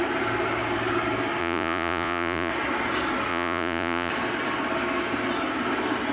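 Steady droning machine noise in a butcher's shop, with a couple of brief hisses about three and five and a half seconds in.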